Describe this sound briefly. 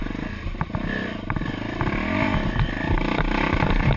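Dirt bike engine running under way on a rough trail, its revs rising and falling as the throttle opens and closes. Frequent short knocks and rattles come from the bike over the bumpy ground, picked up by a helmet-mounted camera.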